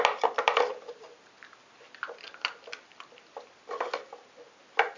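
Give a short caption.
Wooden dog puzzle toy clacking and knocking as a dog works its sliding covers and levers to get at hidden treats: irregular clusters of sharp wooden clicks and rattles.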